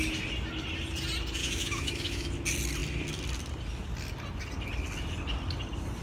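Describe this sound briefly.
A colony of grey-headed flying foxes calling: a constant chatter of high screeches and chirps from the roosting bats.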